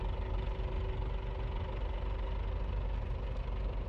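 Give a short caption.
1938 Fordson Model N tractor's 4.4-litre four-cylinder side-valve engine running steadily under load as it pulls a two-furrow trailed plough through the soil.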